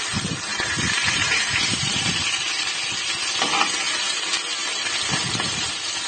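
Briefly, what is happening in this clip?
Pieces of fish sizzling as they shallow-fry in hot oil, a steady hiss, with a few soft knocks as a spatula turns them in the pan.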